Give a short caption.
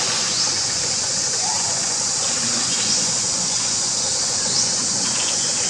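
Insects droning steadily in an even, high-pitched hiss.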